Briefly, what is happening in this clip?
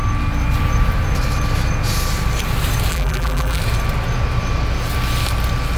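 Outdoor background noise.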